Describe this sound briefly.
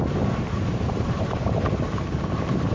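Wind rushing over a helmet-mounted camera's microphone together with skis scraping and carving on groomed snow during a downhill run.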